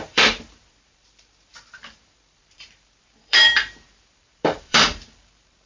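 Hen's eggs knocked against the rim of a plastic mixing bowl to crack them open: a pair of sharp knocks at the start, a single knock a little past the middle, and another pair near the end.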